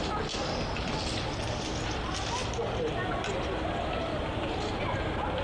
вулиця Незалежності, Костянтинівка, Донецька область, Украина - Детские игры и прохожие
Шум осенней улицы в провинциальном городе
Звук:
Zoom H2n